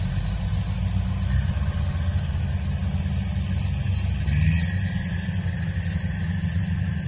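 Engine running with a steady low rumble, its pitch rising slightly about four and a half seconds in.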